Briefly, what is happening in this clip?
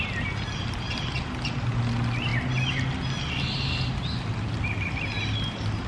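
Backyard ambience: small birds chirping over a steady low hum and an even background hiss.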